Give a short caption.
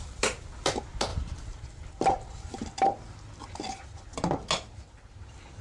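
Hardwood blocks and boards being handled, knocked together and set down on a hard floor.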